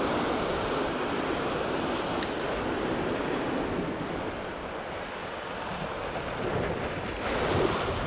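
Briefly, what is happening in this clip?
Ocean surf washing and churning against a rock ledge, with wind on the microphone.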